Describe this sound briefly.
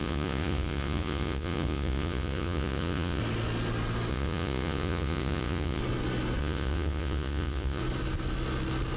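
Scooter engine running at a steady pitch while riding, under a rush of wind and road noise. It is running on a newly replaced air cleaner; the old one was clogged with dust and had made the engine bog and stall.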